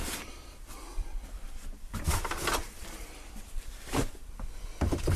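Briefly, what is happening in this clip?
Handling noise as clothing and hats are packed into a plastic storage box and the lockers are emptied: fabric rustling and a series of short knocks, with a door among the tags.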